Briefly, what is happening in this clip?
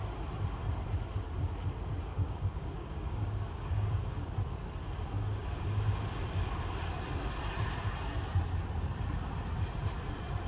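A river passenger boat's engine running steadily under way: a low, unevenly pulsing drone with a steady hiss over it.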